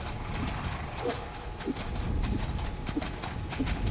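A ridden horse's hoofbeats on a wet sand arena: a quick, uneven run of clicks and thuds.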